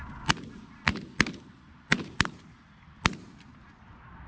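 Six shotgun shots over about three seconds, goose hunters firing at geese coming in over the decoys.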